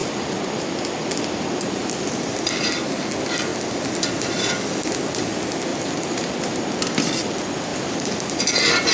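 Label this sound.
frying food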